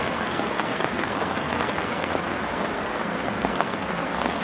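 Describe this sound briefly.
Heavy rain falling steadily on a wet paved street, an even, unbroken hiss of drops.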